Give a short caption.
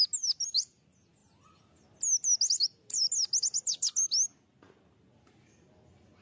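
A white-eye (pleci) singing.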